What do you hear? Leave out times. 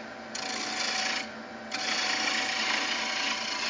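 A turning tool cutting a spinning spalted beech spindle on a Record Power wood lathe: a steady hiss of shavings over the lathe's motor hum.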